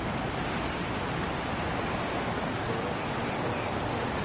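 Steady wind blowing across the microphone: an even hiss with a low rumble underneath.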